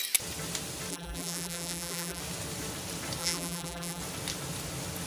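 Minced beef and onions sizzling steadily in a frying pan, with a couple of sharp clicks of a wooden spoon against the pan just before the sizzle comes up, under half a second in.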